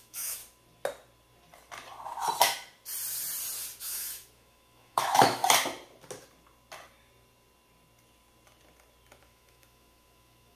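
Aerosol release-agent spray hissing as an aluminium cake pan is greased: short bursts at the start and one steady burst of about a second around two and a half seconds in. Metal clatter of the aluminium pan being handled, loudest when it is set on the kitchen scale about four and a half seconds in.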